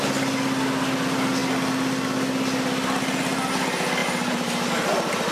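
Large vehicle engine running close by on the street, a steady low drone with a fast, even pulse; its pitch steps down slightly about three and a half seconds in.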